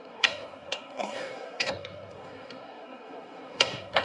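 Hand wrench clinking against the metal of a Yamaha G2 golf cart engine as it is turned over by hand for valve lash adjustment: about five sharp, separate metallic clinks.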